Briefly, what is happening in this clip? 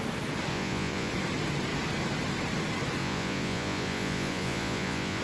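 Drying blower of an automatic rollover car wash gantry blasting air over a car's body to push the rinse water off, a steady loud rushing hiss with no let-up.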